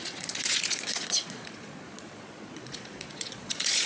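Plastic snack wrapper crinkling in a few short bursts as it is handled, with a quieter stretch in the middle.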